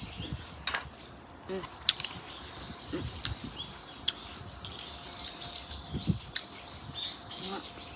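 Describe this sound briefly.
Small birds chirping in quick runs of short high notes.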